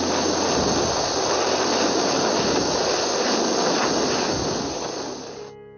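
Jeweller's soldering torch flame hissing steadily while it heats the joint of a gold chain, shutting off near the end.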